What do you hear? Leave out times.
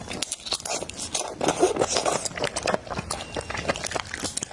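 Close crackling and snapping of a red shrimp's shell being pulled apart by hand, in clusters.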